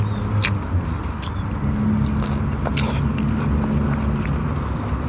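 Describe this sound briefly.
Someone eating by hand: a few short clicks of biting and chewing over a steady low drone like a running motor.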